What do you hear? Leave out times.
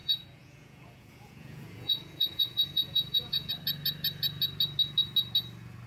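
UNI-T UT387E handheld wall scanner beeping in wood-scanning mode, signalling that it has found something behind the wall.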